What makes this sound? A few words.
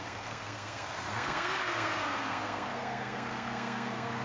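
car engine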